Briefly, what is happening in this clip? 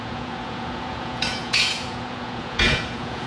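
Stainless steel exhaust clamps clinking and clanking as they are handled out of a cardboard box and set down on a concrete floor.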